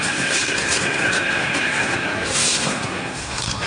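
Bare hands pressing and patting potting soil and dry leaves down into a plant pot: soft rustling and crackling with a few small clicks.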